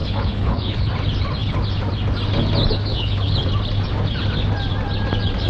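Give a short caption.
Small birds chirping, a dense run of short high chirps, over a steady low hum.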